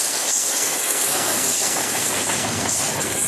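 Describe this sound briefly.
Double-stack intermodal well cars of a freight train rolling past steadily, steel wheels rumbling and clicking on the rails, with a high wheel squeal that comes and goes.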